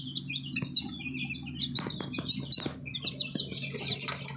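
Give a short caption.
A brood of young chicks peeping non-stop, many short high cheeps overlapping one another.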